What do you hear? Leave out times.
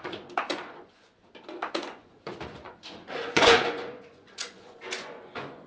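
Foosball match play: the ball is struck by the plastic players and knocks against the table walls.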